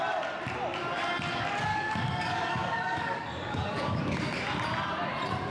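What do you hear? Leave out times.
Live basketball game in a gym: a ball bouncing on the hardwood court amid players, coaches and spectators talking and calling out, echoing in the large hall.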